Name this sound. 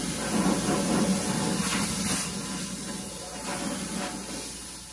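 air blow gun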